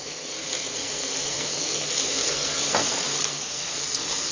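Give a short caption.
Raw rib-eye steak sizzling as it sears on a grate over a glowing infrared burner at very high heat.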